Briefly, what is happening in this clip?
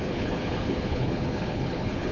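Steady low rumble and hiss of outdoor background noise.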